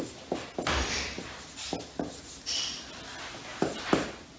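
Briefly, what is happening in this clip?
Dry-erase marker writing on a whiteboard: faint, irregular strokes of the tip across the board.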